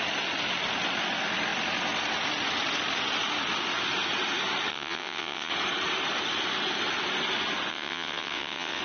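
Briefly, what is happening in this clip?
Tractor diesel engine running steadily.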